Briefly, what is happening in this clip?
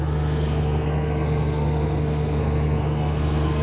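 Jensen wood chipper running.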